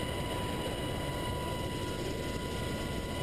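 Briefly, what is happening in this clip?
Military helicopter in flight heard from inside its cabin with the door open: steady engine and rotor noise with a steady high whine over it.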